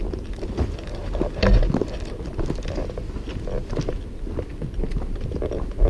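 Hikers' footsteps crunching and scuffing down a dirt forest trail, with backpack gear rustling and irregular clicks, and one sharper knock about one and a half seconds in.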